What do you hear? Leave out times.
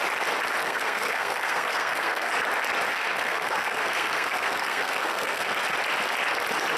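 Loud, steady applause from an audience, many hands clapping.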